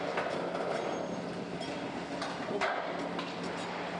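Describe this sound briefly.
Steel-framed roof with metal sheeting being pulled down and collapsing under a Hitachi hydraulic excavator: a continuous clanking, scraping crash of sheet metal and steel framing with many sharp impacts, over the steady hum of the excavator's engine.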